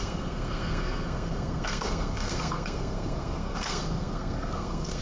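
A few sharp clicks and small crackles as smoked chicken wings are pulled apart by hand, the loudest about three and a half seconds in.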